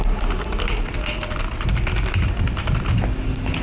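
Typing on a computer keyboard: a quiet run of keystroke clicks at uneven spacing.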